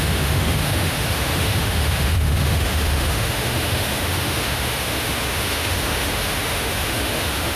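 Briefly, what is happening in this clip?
Heavy rain pouring steadily.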